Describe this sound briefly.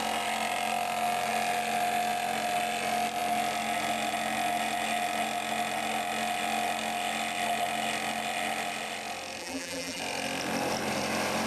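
Milling machine cutting an aluminium plate with an end mill: a steady spindle whine mixed with cutting noise.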